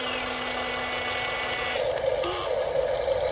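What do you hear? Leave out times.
Huina RC excavator's small electric gear motors whirring and grinding in short spells as the boom and bucket move, broken by several brief, louder rasping bursts.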